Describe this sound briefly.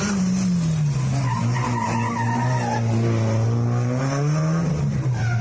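Honda Civic EG hatchback engine revving hard as the car is driven through a cone slalom.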